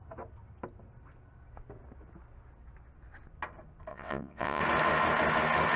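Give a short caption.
Cordless electric ratchet backing out the 13 mm radiator support bolts.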